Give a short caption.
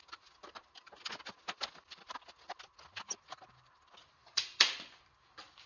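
Scattered light clicks and taps of the Bronco's plastic radiator-support trim cover being laid back in over the grille and pressed into place.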